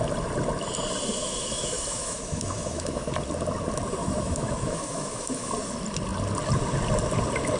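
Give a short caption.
Scuba diver breathing through a regulator underwater.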